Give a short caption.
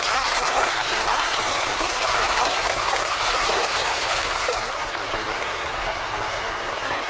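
River water flowing over stones, a steady rushing.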